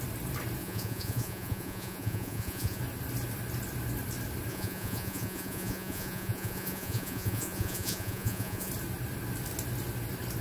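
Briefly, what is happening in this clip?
Kitchen faucet running a steady stream of cold water into a sink of greens, with a steady low hum beneath it. Faint scattered clicks and rustles come from leaves being handled and stripped from their stems under the water.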